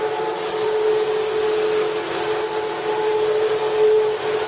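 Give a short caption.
Plastic cable-duct extrusion downstream line running: a steady machine hum and hiss with a constant high-pitched whine.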